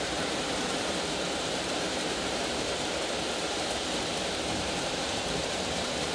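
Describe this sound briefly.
N gauge model freight wagons rolling past on the track: a steady, even noise of small wheels running on the rails, with no separate clicks.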